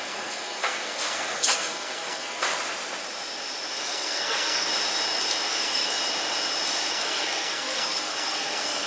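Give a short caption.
ET 22R6 automatic cup filling and sealing machine running.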